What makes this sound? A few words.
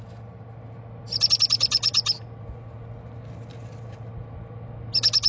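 parrot chick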